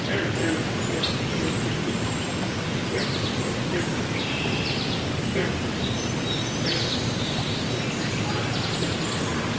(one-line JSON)
{"title": "Taylor Creek Park, Toronto, ON, Canada - WLD 2020 Frogs & Dogs", "date": "2020-07-10 16:00:00", "description": "Recording from the creek near a pond populated with green frogs (Rana clamitans), which much of the time are able to outdo the dogs (though to be fair, those are probably further away).", "latitude": "43.70", "longitude": "-79.31", "altitude": "108", "timezone": "America/Toronto"}